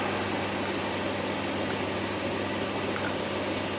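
Prawns sizzling steadily in hot oil in a wok.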